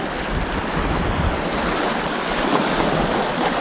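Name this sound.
waves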